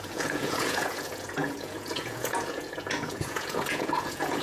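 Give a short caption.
Wooden spatula stirring thick beef korma in a stainless steel pot: wet sloshing of the gravy with irregular scrapes and taps of the spatula against the pot.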